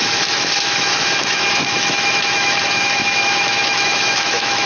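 A fire apparatus's engine and pump run steadily at pumping speed, with a constant whine over a loud, even rush of noise.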